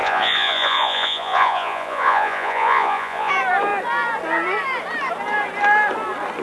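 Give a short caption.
Spectators on the sideline talking and calling out, many voices overlapping.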